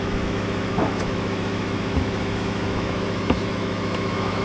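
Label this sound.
truck engine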